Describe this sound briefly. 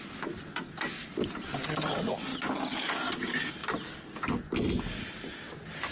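Scattered clicks and knocks of solar-panel cable connectors and leads being handled and fitted, with the panels' metal frames shifted on wooden deck boards.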